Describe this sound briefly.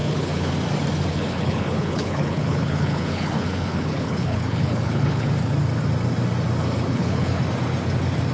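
Steady jet engine noise with a low rumble from a four-engine Boeing 747 taxiing at low power.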